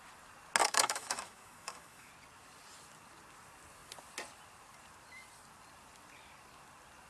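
Plastic bait tubs and tackle on an angler's side tray being handled: a quick cluster of sharp clicks and rattles about half a second in, then a few single clicks.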